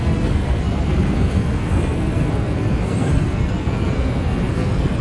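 Steady rumble of an R142 subway car running at speed on elevated track, heard from inside the car: wheels on rail and running gear, with no breaks or single knocks.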